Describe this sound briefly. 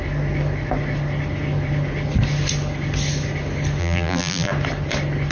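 Crayon and paper being handled on a tabletop: scattered light taps, scrapes and rustles as a paper card is coloured and moved about, over a steady low hum.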